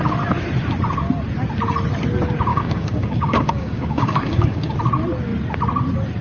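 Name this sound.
bird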